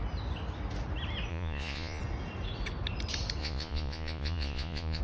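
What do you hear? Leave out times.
Small birds chirping here and there over a steady low rumble.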